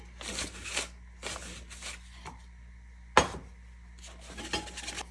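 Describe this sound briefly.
A metal spoon scooping thick plain yogurt from a plastic tub and scraping it into a paper coffee filter in a dripper to strain it: soft scraping and squelching.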